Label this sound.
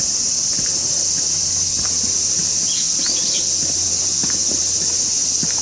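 insects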